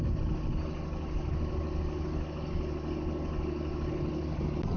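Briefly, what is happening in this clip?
Wheeled excavator's diesel engine running steadily while the hydraulics work a rotating stone grab.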